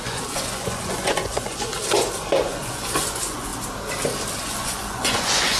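Ground sausage-meat-and-bread stuffing being scraped and shaken out of a stainless steel food-processor bowl into a mixing bowl: soft scraping with a few light knocks of the metal bowl.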